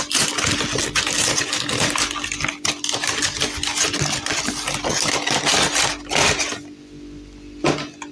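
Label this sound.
cardboard box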